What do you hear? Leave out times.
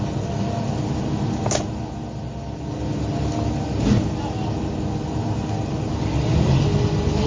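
Powered net hauler and boat engine running steadily as a gillnet is hauled aboard, with several sharp knocks.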